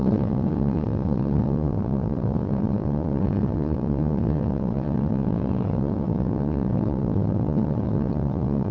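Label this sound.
car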